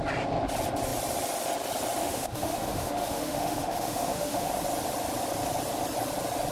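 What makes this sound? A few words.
air blow gun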